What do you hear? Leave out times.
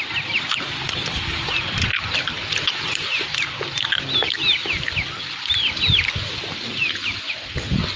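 Birds calling: many short, falling chirps.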